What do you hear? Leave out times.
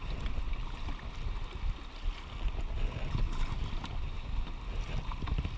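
Rushing river water around an open canoe being paddled downstream, with wind buffeting the microphone.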